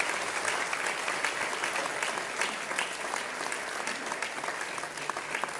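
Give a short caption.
Audience applauding.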